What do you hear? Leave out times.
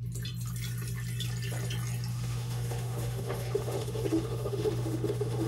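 Water poured from a plastic gallon jug through a glass funnel into a round-bottom glass flask, splashing as the flask fills, over a steady low hum.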